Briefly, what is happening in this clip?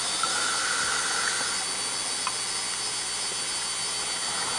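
Underwater hiss through a dive camera housing, with the diver's exhaled scuba bubbles rising in two long rushes, one early and one late, and a few sharp clicks.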